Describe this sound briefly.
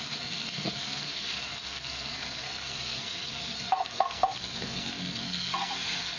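Sliced hotdogs and corned beef sizzling steadily in hot oil in a wok.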